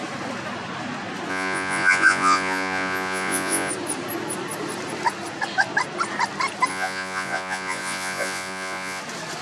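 Puppies whimpering in short, sharp, high squeaks: two loud ones about two seconds in, then a quicker run of about a dozen from the middle to near the end.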